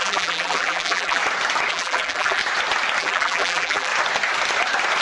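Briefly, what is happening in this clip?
Theatre audience applauding at the curtain call.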